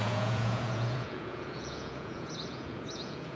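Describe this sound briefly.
City street traffic: motor vehicles running and passing.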